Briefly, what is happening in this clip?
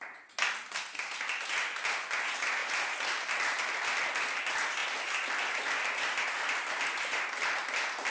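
Audience applauding.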